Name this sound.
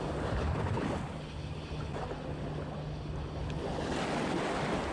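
waves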